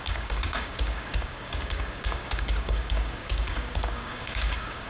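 Typing on a computer keyboard: irregular key clicks, a few a second.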